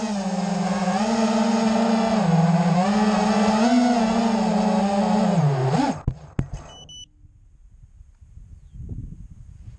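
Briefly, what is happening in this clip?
Arris 250B racing quadcopter's brushless motors buzzing loudly, heard from its onboard camera.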